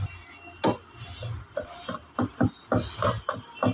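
Speaker grille being fitted over the woofer of a speaker cabinet: a string of sharp clicks and knocks, one loud knock about a second in and a quick cluster of them toward the end.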